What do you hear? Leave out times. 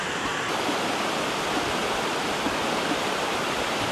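Steady rush of a waterfall cascading down a sloping rock face, along with the shallow river running over its rocky bed below.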